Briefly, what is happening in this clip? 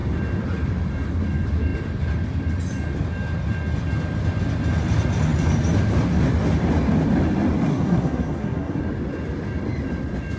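Freight cars of a long mixed train (tank cars, boxcars and covered hoppers) rolling past close by.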